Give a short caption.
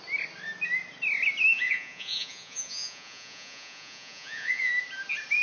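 A bird singing short phrases of quick whistled notes that slide up and down.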